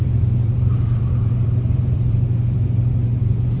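A steady low hum, with a single click at the very end.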